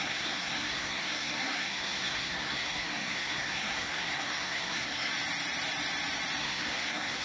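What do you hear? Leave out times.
Sawmill machinery running steadily, a continuous even mechanical noise from the saw rig's motor and blade.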